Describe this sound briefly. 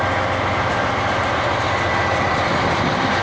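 A GE AC44i diesel-electric locomotive leads a freight train on an approach, its diesel engine running with a steady rumble and wheels on the rails, growing slightly louder as it nears.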